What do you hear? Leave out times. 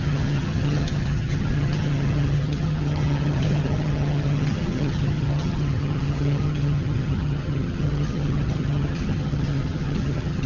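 Steady road traffic rumble from cars and other vehicles running along a busy street.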